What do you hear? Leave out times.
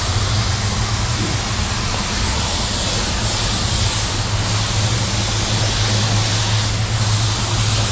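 Walcom Carbonio Evo gravity-feed spray gun with a 1.2 tip, fed at 30 psi, hissing steadily as it sprays a coat of paint in passes, the hiss swelling and easing slightly as it goes. A steady low hum sits underneath.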